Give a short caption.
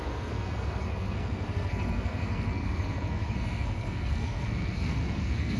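Class 66 diesel-electric freight locomotive running past, its two-stroke V12 diesel engine giving a deep hum with a whine rising in pitch.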